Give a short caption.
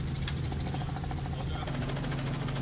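Helicopter in flight heard from inside the cockpit.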